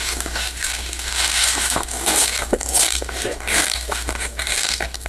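Close-miked gulping and swallowing as a drink is taken from a plastic cup: a series of short, wet gulps in a steady rhythm, a little under a second apart.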